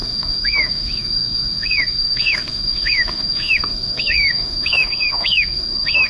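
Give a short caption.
Ducklings peeping.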